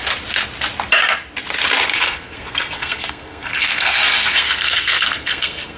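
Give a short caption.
Food-prep handling of a paper instant-oatmeal packet and a small plastic container: crinkles, clicks and taps.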